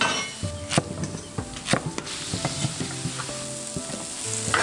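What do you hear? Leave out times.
A wok of tomato stew sizzling and bubbling hard.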